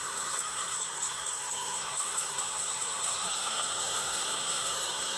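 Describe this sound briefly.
Radio-controlled scale trucks driving: a steady high whine from the electric drive motors and gearboxes over an engine-like drone.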